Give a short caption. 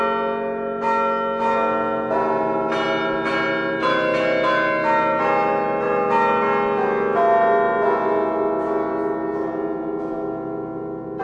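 Bells of the Laura Spelman Rockefeller Memorial Carillon played from its baton keyboard: a quick run of struck notes ringing into one another.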